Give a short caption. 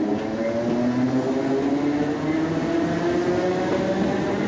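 DART electric commuter train accelerating, its traction motors giving a whine of several tones that climbs steadily in pitch.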